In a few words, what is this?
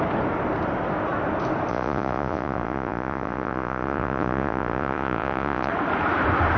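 fireworks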